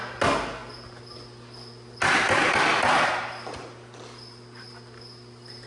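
Hard plastic containers knocking and clattering as they are handled: one sharp knock about half a second in, then a quick run of about four knocks about two seconds in, each trailing off briefly.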